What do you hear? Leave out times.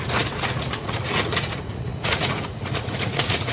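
Irregular rustling and light clicks from hands handling potting mix and plastic nursery pots.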